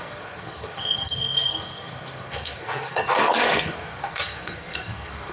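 Stainless steel plates and bowls clinking and tapping as food is taken from them by hand, a scatter of sharp clinks with the loudest cluster just past the middle.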